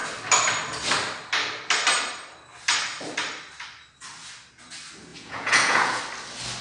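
Wooden sliding wardrobe doors being slid along their tracks: a run of short rolling slides and knocks, fainter in the middle, with a louder one about five and a half seconds in.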